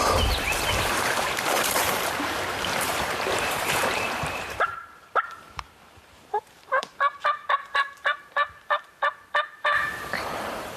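Turkey calls: a quick run of about fifteen short, sharp notes, about five a second. They come after a steady outdoor hiss cuts off about five seconds in.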